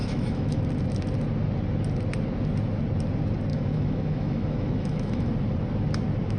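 Steady low machine hum, with one short knock just after the start and a few faint clicks.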